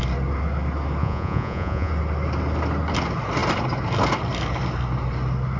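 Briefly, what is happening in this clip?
Humvee's diesel V8 engine running as the truck drives, its low rumble changing level in steps.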